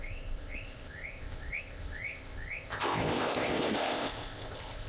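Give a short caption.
A bird gives a run of about seven short rising chirps over a steady high tone.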